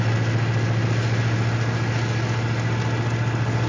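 Steady drone of a car's engine and tyres on a rain-wet road, heard from inside the cabin while driving, with a low hum and an even hiss.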